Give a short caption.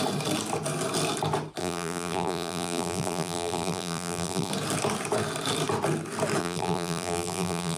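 Hand-cranked drum carder turning steadily, its wire-toothed carding drums brushing and combing cotton fibre with a continuous scratchy rustle and fine ticking.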